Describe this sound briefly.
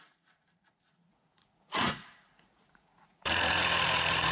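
A single sharp knock, like a hammer blow on wood.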